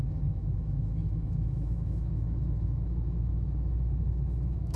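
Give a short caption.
Steady low rumble of a car's engine and road noise inside the cabin as it is driven.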